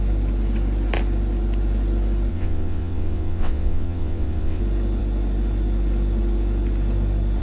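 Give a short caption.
Steady low hum and rumble of background noise, with a few faint light clicks from handling the clear plastic bubble balloon and its gypsophila and feather filling.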